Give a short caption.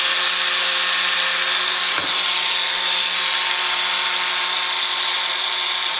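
A power tool running continuously while cutting off the mounting tabs on a fuel line so it lines up with a Honda F22C fuel rail. Its steady whine wavers slightly under load and eases off briefly a few times.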